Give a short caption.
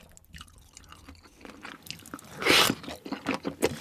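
Close-miked eating sounds: chewing and slurping fried noodles, a dense run of wet, clicky mouth sounds, with a few louder bursts.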